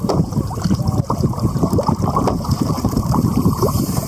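Wind buffeting the microphone over open sea, with water sloshing against the kayak. A few short sharp clicks and brief squeaks cut through, about a second apart at first.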